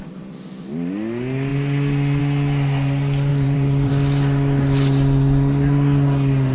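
A motor running at a steady pitch: it starts about half a second in, rises briefly and then holds an even hum.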